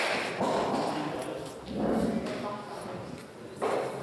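Indistinct voices echoing in a large sports hall, with loud sudden bursts at the start and near the end.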